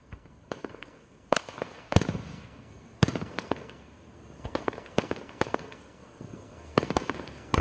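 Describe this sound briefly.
Aerial fireworks shells bursting in a finale barrage: sharp bangs in rapid, irregular succession, each trailing off in a short echo.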